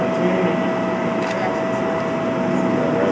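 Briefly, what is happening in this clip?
Steady mechanical hum with a constant whine.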